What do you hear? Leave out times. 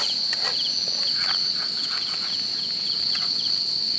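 Insects calling: a steady high-pitched cricket trill.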